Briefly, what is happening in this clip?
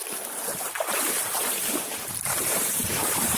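Muddy floodwater rushing and splashing steadily against a person's legs as they stand in the flow.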